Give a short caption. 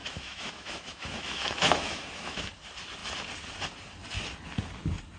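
Rustling and swishing of a nylon down parka and insulated winter gloves being pulled on and strapped at the wrist. Several short scratchy bursts stand out.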